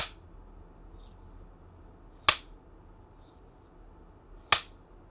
Sound effects > Objects / House appliances
OBJMisc-Blue Snowball Microphone, CU Clapperboard, Hits Nicholas Judy TDC
'And action!', Multiple clapperboard hits.